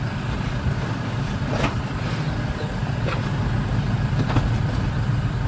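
Steady low rumble of an idling vehicle engine, with three faint clicks.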